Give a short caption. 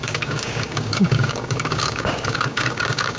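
A small Phillips screwdriver backing screws out of a plastic headphone ear cup: faint, irregular clicks and scratches from the screwdriver tip and the handled plastic.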